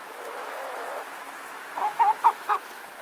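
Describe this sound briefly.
Chickens clucking.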